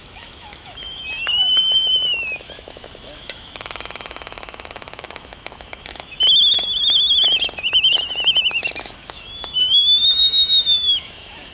Laysan albatross dancing ... Sand Island ... Midway Atoll ... calls and bill clapperings ... Sony ECM 959 single point stereo mic to Sony Minidisk ... warm ... sunny ... blustery morning ...
United States, 27 December 1997